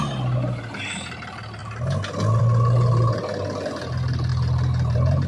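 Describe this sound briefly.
Diesel engines of a JCB 3DX backhoe loader and a Sonalika tractor running.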